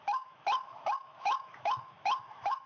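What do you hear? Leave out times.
White-breasted waterhen giving its 'ruak-ruak' call, played as a bird-trapping lure.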